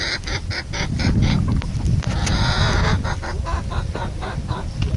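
Poultry clucking in two quick runs of short calls, about five a second, over a low rumble.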